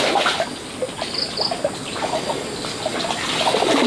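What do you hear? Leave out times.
Water splashing and trickling in a shallow stream, in uneven bursts of splashes.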